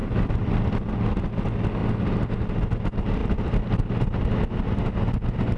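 A 2012 Honda Goldwing's flat-six engine running steadily at highway cruising speed. Wind and road noise buffet the microphone throughout.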